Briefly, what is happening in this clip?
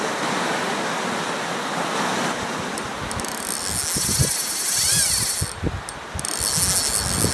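Steady rush of sea water and wind.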